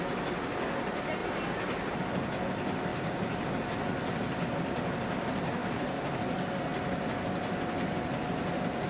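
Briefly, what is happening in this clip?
Tatham woollen carding machine and its tape condenser running steadily: a dense mechanical rattle of rollers and gearing.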